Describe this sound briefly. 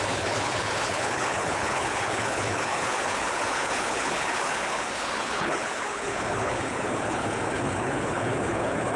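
Ferry under way, coming into harbour: a steady rush of water churned along the hull.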